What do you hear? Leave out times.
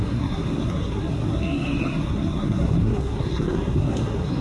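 Lxd2 narrow-gauge diesel locomotive running steadily, its engine drone and the rumble of the train on the track heard from the front of the locomotive.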